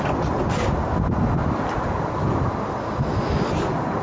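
Volvo D5 electric fuel pump running after the ignition is switched on, a faint steady whine under a steady hiss, building fuel-line pressure to about 55 psi. A few low thumps come about one and a half seconds in.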